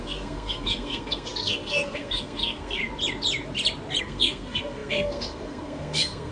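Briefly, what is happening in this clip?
Small birds chirping faintly outdoors.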